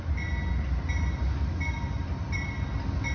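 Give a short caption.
Amtrak GE P42DC diesel locomotive pulling slowly into a station up close, its engine and running gear making a heavy low rumble.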